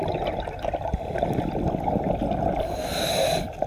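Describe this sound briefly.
Scuba diver's regulator breathing underwater: each breath drawn in.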